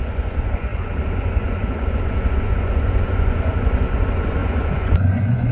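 Low, rumbling drive noise of an off-road 4x4 moving slowly along a rough dirt track, heard from inside the cab, with a faint steady whine over it. About five seconds in the sound cuts abruptly to a steadier engine hum.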